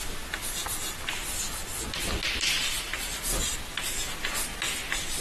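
Chalk writing on a blackboard: faint scratching with many short light taps as words are written.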